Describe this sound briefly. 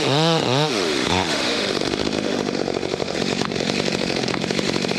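Two-stroke gas chainsaw running at high throttle while cutting into a tree trunk.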